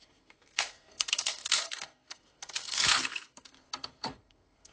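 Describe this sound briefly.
Black PETG 3D print crackling and snapping as it is pried off a flexed, textured build plate, its supports breaking away. Scattered small clicks.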